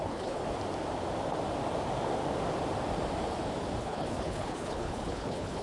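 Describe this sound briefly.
Steady rushing noise with no clear rhythm.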